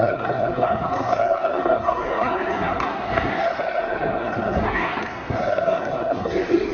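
Gloved punches and kicks landing with dull thuds during a kickboxing bout, over shouting voices echoing in a large sports hall.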